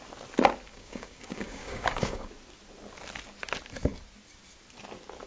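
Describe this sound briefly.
Bare hands crushing and squeezing soft grey powdery blocks and loose charcoal-dusted powder, giving irregular crunching and crackling strokes.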